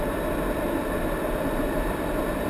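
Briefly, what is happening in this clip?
Steady jet aircraft noise heard from inside the aircraft in flight: a continuous rush of engines and airflow.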